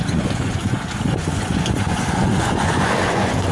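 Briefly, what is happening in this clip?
Wind buffeting the microphone of a camera moving along a paved road, a steady low rumble with gusts.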